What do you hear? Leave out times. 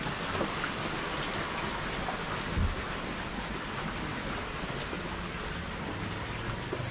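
Steady rushing hiss of water.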